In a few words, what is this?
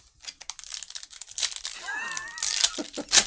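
foil wrapper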